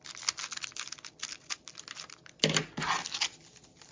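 Crinkling and clicking of handled trading cards and a foil booster-pack wrapper, a run of small scattered rustles and taps. A brief louder sound comes a little before three seconds in.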